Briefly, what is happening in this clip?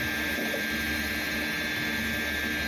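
Electric motor of a motorcycle cylinder boring machine running steadily with a constant whine, with a few light metal knocks as a cylinder is handled and set in it.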